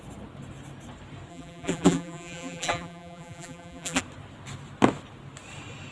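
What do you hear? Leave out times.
Alcohol marker being handled and used.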